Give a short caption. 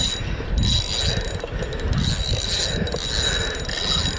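Spinning fishing reel working under a hooked fish.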